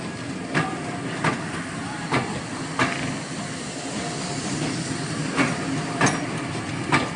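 Wheels of passing GWR chocolate-and-cream passenger coaches rolling by with a steady rumble. Sharp clicks come in pairs, about four pairs, as the wheels pass over the track.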